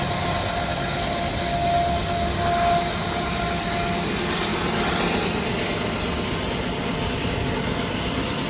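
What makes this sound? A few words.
locomotive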